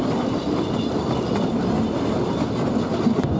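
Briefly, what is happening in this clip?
Puffing Billy narrow-gauge steam train running, heard from aboard an open carriage: a steady rattle and clatter of the carriages and wheels on the track, dotted with small clicks.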